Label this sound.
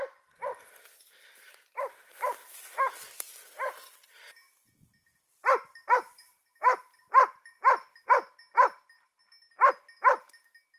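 dog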